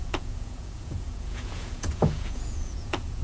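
About six faint, scattered clicks of a computer mouse and keyboard over a low steady hum, as a value in a software field is selected and retyped.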